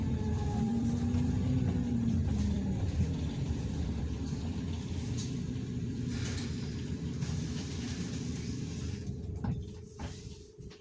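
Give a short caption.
Bus engine and drivetrain heard from inside the passenger saloon while the bus is under way, a steady low rumble whose pitch rises and falls several times.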